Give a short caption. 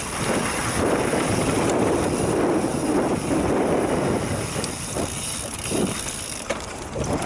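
Mountain bike riding fast down a dirt singletrack: wind rushes over the microphone in swells, with tyre noise on dirt and the bike clattering and knocking over bumps.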